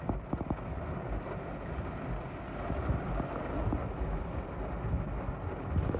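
Heavy rain on a car's windshield and roof, heard from inside the car: a steady wash with a low rumble and scattered drops ticking on the glass. A loud thump comes near the end.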